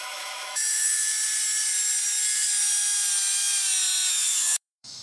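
Abrasive cut-off wheel cutting through the end of a forge-welded steel canister. From about half a second in it makes a loud grinding hiss with a whine that slowly falls in pitch, and it stops abruptly near the end. Before the cut starts there is a quieter steady hum.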